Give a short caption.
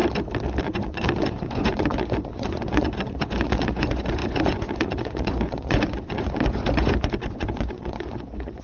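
Tramper off-road mobility scooter driving over a rough chalk-and-stone track: a dense, continuous crackle of tyres crunching on loose stones and the machine rattling, over the steady low hum of its electric drive.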